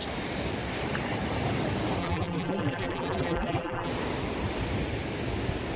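Sea surf breaking steadily on a rocky shore, with wind rumbling on the microphone.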